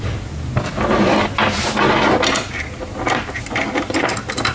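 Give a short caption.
Steel saw chain of an electric chainsaw rattling and clicking as it is handled and fitted around the guide bar and drive sprocket: scattered metallic clicks.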